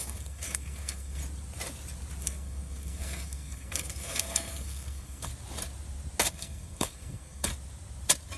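Metal spade digging and scraping through soil and wood mulch, the blade grating and clinking against stones and grit. The sharp scrapes come about every half second from around the middle on.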